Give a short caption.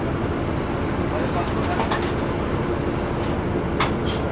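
Inside a NABI 40-SFW diesel transit bus.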